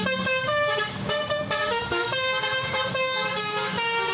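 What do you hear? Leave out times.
A loud tune in a horn-like tone.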